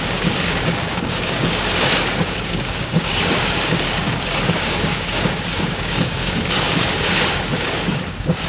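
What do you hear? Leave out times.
Heavy wind-driven rain drumming on a car's roof and windows, heard from inside the cabin, swelling and easing in gusts.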